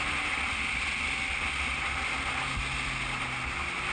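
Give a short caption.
A sport motorcycle's engine running at steady road speed, its pitch drifting slightly, under heavy wind rush and buffeting on the bike-mounted camera's microphone.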